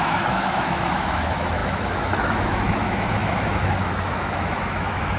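City street traffic: a steady rush of cars passing on a multi-lane road, with a low engine hum underneath.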